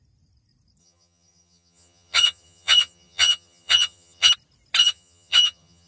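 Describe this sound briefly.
Male grey francolin calling.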